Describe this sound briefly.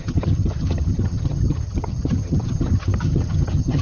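Rhythmic footfalls of someone jogging on a concrete path, a steady run of thuds.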